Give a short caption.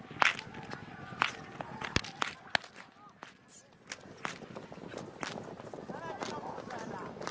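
Herdsmen's whips cracking over a herd of horses being driven: about a dozen sharp, single cracks at irregular intervals, with voices in between.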